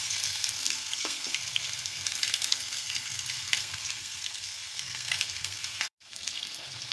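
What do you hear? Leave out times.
Chopped onions sizzling in hot oil in a steel kadai, stirred now and then with a metal spoon.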